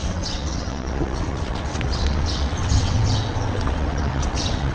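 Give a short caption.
Small birds chirping in short, repeated high calls over a steady low outdoor rumble.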